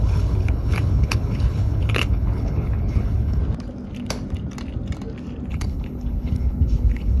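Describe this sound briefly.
Kittens crunching dry cat kibble.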